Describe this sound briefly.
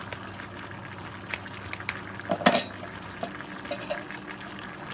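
A spoon stirring crabs and vegetables in coconut milk in a pan, with scattered clinks and scrapes against the pan over a steady cooking hiss.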